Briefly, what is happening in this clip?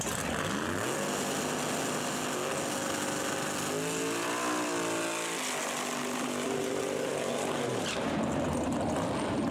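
Nitrous drag cars' big-block Chevrolet V8 revving hard during a burnout, the pitch climbing and falling several times.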